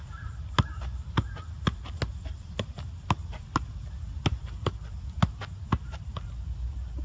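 Soccer ball being juggled, kept up with repeated touches of the foot and knee: sharp pops about twice a second, over a low wind rumble on the microphone.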